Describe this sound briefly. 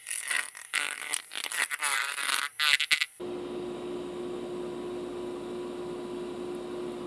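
A metal stir stick scraping and clicking against a plastic mixing cup as 2K clear and reducer are stirred.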